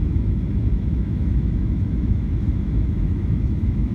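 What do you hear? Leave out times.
Steady low rumble of engine and airflow noise inside the cabin of a Boeing 737 on approach with flaps extended, with a faint steady high whine over it.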